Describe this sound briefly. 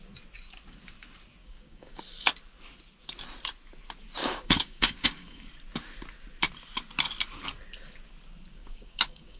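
Aluminium cooking pots and their lids clinking and clattering as they are handled and set down: an irregular string of sharp metal knocks.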